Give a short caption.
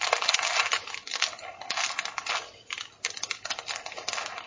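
Fountain pen nib scratching on paper while words and loops are written out, faint and in quick runs of short strokes, with a couple of brief pauses.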